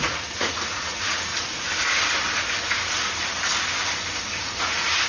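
Diced pancetta frying in a pan: a steady sizzle with a few faint pops.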